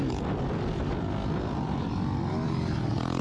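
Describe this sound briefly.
A Honda CRF110's small single-cylinder four-stroke engine running hard, its revs repeatedly rising and falling as the rider accelerates and backs off around the dirt track.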